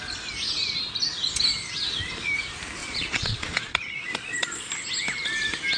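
Several small songbirds chirping and singing, many short quick notes and trills, over a steady low background rumble, with a few faint clicks.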